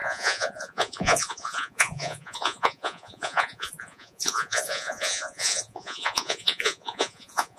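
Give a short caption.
Close-miked chewing of a hand-eaten mouthful of white rice, spicy shredded mango salad and fried fish: a dense run of quick, irregular mouth clicks and smacks, with a few short pauses.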